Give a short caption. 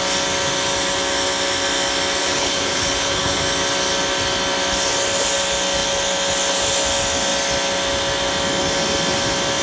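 Force 1800 electric pressure washer's motor and pump running with a steady high whine over the hiss of the fan-nozzle spray.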